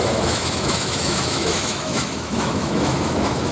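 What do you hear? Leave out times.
Norfolk Southern manifest freight train's cars rolling past at close range: a steady rumble and clatter of steel wheels on the rails, with brief high wheel squeals now and then.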